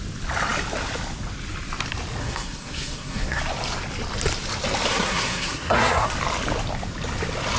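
Wind buffeting the microphone as a steady low rumble, with a few short rustling swishes. The loudest swish comes about five and a half seconds in.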